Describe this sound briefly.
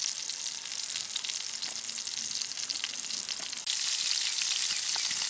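Squash being cut on a boti, a curved blade.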